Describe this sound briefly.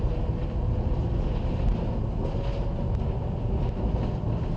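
Restored historic electric streetcar, Car 23, running along its track: a steady loud rumble of wheels on rails and running gear.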